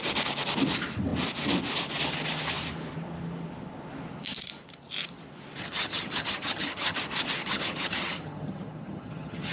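A paper shop towel wet with acetone rubbed in quick back-and-forth strokes over small bronze pendants, in two bouts. About four seconds in, a brief metallic clink as the bronze pieces knock together.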